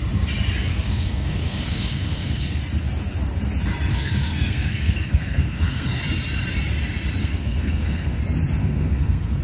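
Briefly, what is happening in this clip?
Freight cars rolling past on a curve: a steady low rumble of steel wheels on rail.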